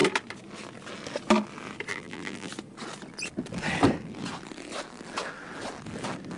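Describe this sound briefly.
Rustling of a padded winter suit and gloves with scattered scrapes and knocks as a plastic container of live bait fish is handled.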